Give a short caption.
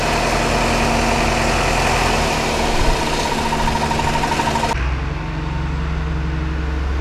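A vehicle engine running steadily, with a few knocks in the first part.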